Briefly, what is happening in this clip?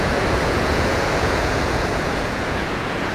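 Steady rush of surf breaking on a sandy beach, with some wind on the microphone.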